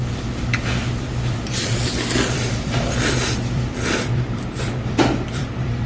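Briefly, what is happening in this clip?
A man slurping hot kalguksu noodles.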